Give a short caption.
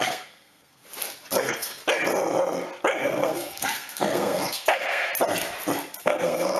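Yellow Labrador puppy barking and growling in a run of short barks. The first two are faint.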